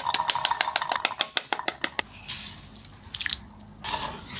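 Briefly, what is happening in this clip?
Kitchen preparation sounds from making a pomegranate mousse: liquid pouring and dripping, and a whisk and utensils knocking against a glass bowl, in a run of separate short sounds with brief pauses.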